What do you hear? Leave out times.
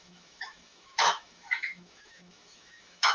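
Dog nosing and mouthing a plastic puzzle toy: a string of short, sharp plastic clacks and rattles at irregular intervals.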